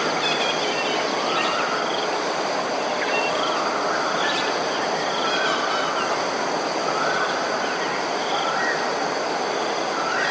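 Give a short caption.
Outdoor ambience of birdsong over a steady high insect hum.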